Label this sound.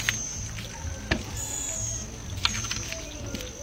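insects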